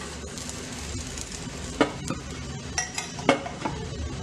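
Sweet potato chapati sizzling in oil on a hot pan, a steady hiss. Sharp taps of a utensil against the pan come about two seconds in and several more times over the next two seconds.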